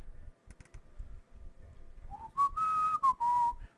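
A person whistling a short phrase of a few notes in the second half, rising at first and then settling lower on one held note. A few faint clicks come before it.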